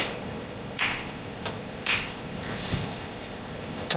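Snooker cue striking the cue ball, followed by sharp clicks of the balls colliding: about five clicks spread over the few seconds, the first two the loudest.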